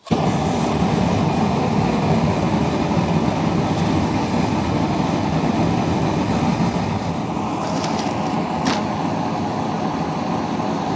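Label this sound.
propane forge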